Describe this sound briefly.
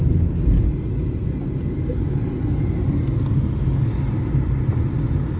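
Inside a moving car on an unpaved gravel road: the steady low rumble of the engine and tyres fills the cabin.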